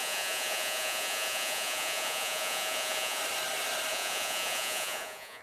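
Embossing heat gun running: a steady rush of air with a constant whine from its fan motor, switched off and winding down near the end.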